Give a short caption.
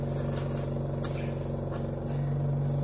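Medical oxygen concentrator's compressor humming steadily.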